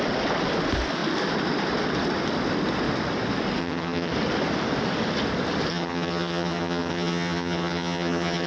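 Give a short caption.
Whitewater rapids rushing loudly around a kayak, with the splashes of paddle strokes.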